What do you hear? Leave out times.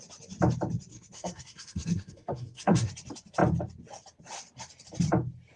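Paintbrush scrubbing acrylic paint onto a stretched canvas in quick rasping strokes.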